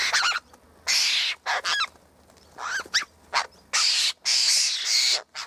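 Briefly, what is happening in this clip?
A flock of apostlebirds calling close by: harsh, rasping calls one after another, several birds overlapping.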